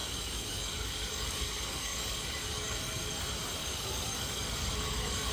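Steady background hiss with a low rumble underneath and no distinct events.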